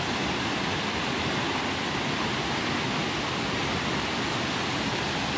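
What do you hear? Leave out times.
Shakeh waterfall.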